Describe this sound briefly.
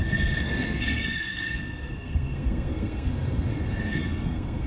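Intercity passenger coaches rolling slowly past at a platform as the train arrives.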